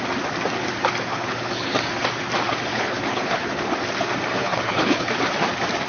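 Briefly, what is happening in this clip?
Large container ship passing close: a steady low engine drone under the continuous rush and splash of its bow wave.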